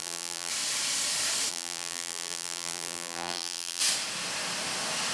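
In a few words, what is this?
steam locomotive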